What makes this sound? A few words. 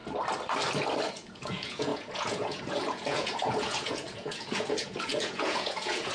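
water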